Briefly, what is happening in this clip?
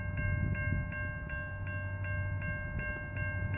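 Level-crossing warning bell ringing steadily as a CN freight train runs past with a low rolling rumble.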